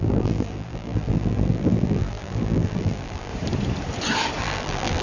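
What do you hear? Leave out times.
Wind buffeting the microphone over water rushing and splashing along the hull of a boat under way.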